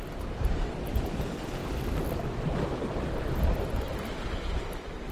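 Sea surf washing against concrete breakwater blocks, with wind buffeting the microphone in a steady low rumble.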